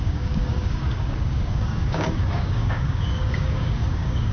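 Street traffic: motor vehicles running past in a steady low rumble, with one short sharp knock about two seconds in.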